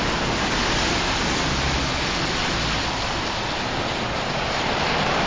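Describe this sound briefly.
Rain falling, mixed with a vehicle on a wet road.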